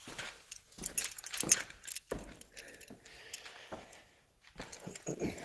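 Irregular scraping, rustling and small clinks of a person clambering over cave rock with a hand-held camera, with a brief lull a little past the middle.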